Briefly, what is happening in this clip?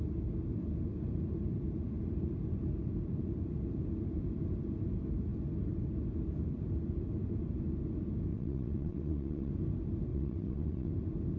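Steady low roar inside the cabin of a Boeing 737-800 climbing out after takeoff: its CFM56-7B jet engines and the rushing airflow, even throughout.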